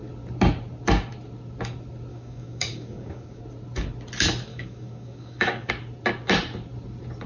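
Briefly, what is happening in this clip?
AMD's torque-limiting screw tool turning the sTRX4 socket frame screws: scattered sharp clicks and ticks of the tool on the screws.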